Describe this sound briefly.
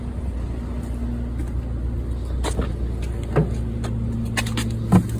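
A car engine idling steadily.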